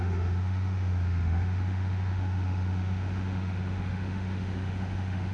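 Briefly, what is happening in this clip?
Diesel engine of heavy earth-moving machinery running steadily with a low, even drone. It dips briefly a few times.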